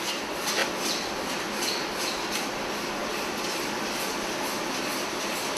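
Steady, even hiss of workshop background noise, with a few faint clicks in the first three seconds.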